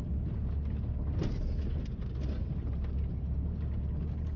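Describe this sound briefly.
Lorry's diesel engine running steadily at low revs, heard from inside the cab, with scattered knocks and rattles from the cab as it drives over the field.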